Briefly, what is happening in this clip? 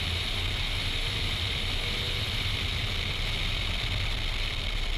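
Car driven at speed on a race track, heard mostly as loud, steady wind rush and rumble on an outside-mounted microphone. The engine note sits faint underneath, its pitch gliding up a few times as the car accelerates.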